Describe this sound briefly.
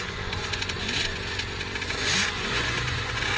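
Several youth motocross bikes idling together on a start line, riders blipping their throttles again and again so that short rising revs overlap a steady idle.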